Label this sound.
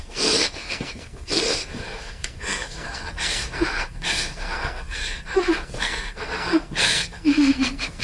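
breathing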